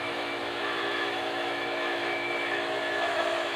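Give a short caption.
Small 200 W electric-motor root-crop grater running with a steady whine.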